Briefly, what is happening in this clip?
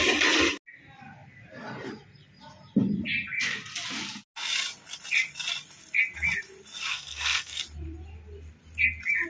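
Short plastic-bristled hand broom sweeping a damp concrete floor in quick repeated scratchy strokes.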